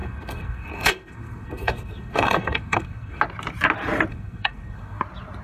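Plastic clicks and rattles of a Toyota Sienna's under-hood fuse box cover being unlatched and lifted off. There is a sharp snap about half a second in, then scattered lighter clicks and two short scraping rustles.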